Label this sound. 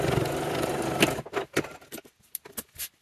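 sewing machine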